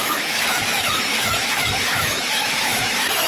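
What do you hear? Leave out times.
Handheld angle grinder grinding into the wood of a large vase's rim: a steady, hissing grind whose level wavers as the disc is worked over the wood.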